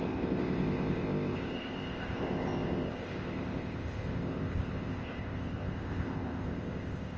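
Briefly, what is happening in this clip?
R160 subway train pulling out of the station, its wheels rumbling on the rails with high-pitched squeals.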